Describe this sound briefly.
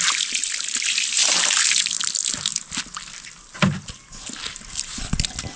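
Water poured from a plastic jerrycan splashing and trickling over a wet rug being washed by hand.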